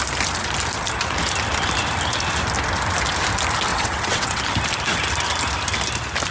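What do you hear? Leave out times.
Leftover rainwater dripping off a rock overhang and the trees: many small, faint, scattered drips.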